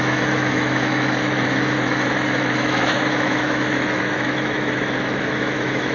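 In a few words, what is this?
tractor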